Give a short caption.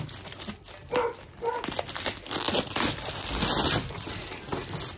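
Plastic and cardboard packaging crinkling and tearing as it is opened and handled by hand.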